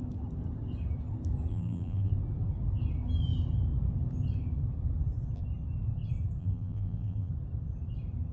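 Distant rocket launch, a steady low rumble, with small birds chirping now and then above it.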